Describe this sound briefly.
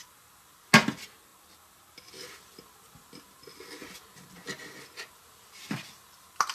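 A table knife scraping frosting onto a cake and clinking against the plate, with scattered sharp clicks and knocks of knife and plate.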